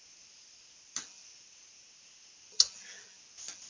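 Two short, sharp clicks about a second and a half apart, the second louder, with one or two softer clicks near the end, over a quiet background.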